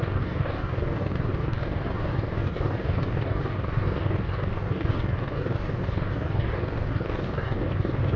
Sound effects > Other mechanisms, engines, machines
250801 194021 PH Ferry boat engine
Ferryboat engine. Recorded between Calapan city and Batangas city (Philippines), in August 2025, with a Zoom H5studio (built-in XY microphones).
ambience, atmosphere, boat, container-ship, diesel, engine, ferry, ferryboat, field-recording, loud, machine, machinery, mechanism, motor, motorboat, noise, noisy, Philippines, seaman, seamen, ship, tanker